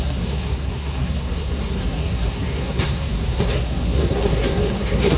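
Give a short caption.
Hankyu train car's wood-grain double sliding doors closing.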